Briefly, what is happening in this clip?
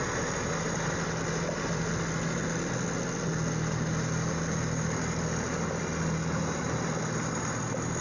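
Three-cylinder diesel engine of a Jacobsen T422D lawn tractor idling steadily.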